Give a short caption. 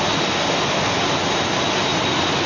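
Steady, loud rushing noise from a running fish-processing line: water sprays in a washing tunnel and the machinery driving the conveyors, with a faint, steady high whine.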